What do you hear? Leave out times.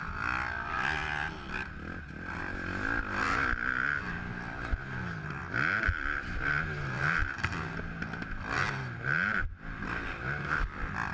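Dirt bike engine being ridden hard on a motocross track, revving up and down repeatedly through the gears and corners, heard close up from a helmet-mounted camera.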